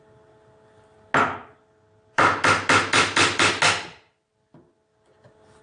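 A bench chisel being driven by hammer blows into the end grain at the baseline of a joint socket, chopping out waste wood. One sharp strike comes first, then about a second later a run of seven quick strikes, about four or five a second.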